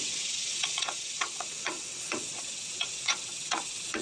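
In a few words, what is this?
ratchet wrench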